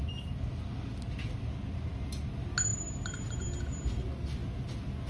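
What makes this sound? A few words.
pull-tab can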